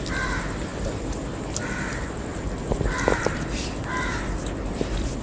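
Short animal calls repeated about five times, roughly once a second, each brief and evenly spaced, with a few faint clicks between them.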